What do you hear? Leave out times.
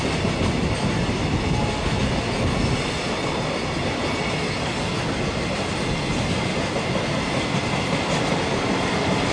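Container wagons of a JR Freight train rolling past, the wheels clacking over the rail joints now and then.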